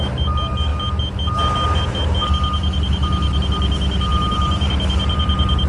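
Stabila laser receiver beeping as the laser's slope is steered down toward grade: a fast high-pitched beeping with a lower beep about once a second. The beeping means the beam is not yet on grade; an even tone marks on-grade.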